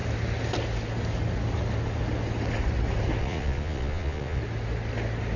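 Steady low rumble of seaside outdoor ambience, with one sharp click about half a second in.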